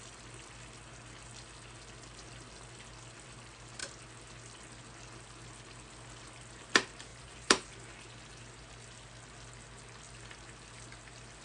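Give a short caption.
Pork adobo with potatoes and boiled eggs sizzling quietly and steadily in a frying pan, with a metal spoon clinking sharply against the pan a few times as the food is stirred and turned.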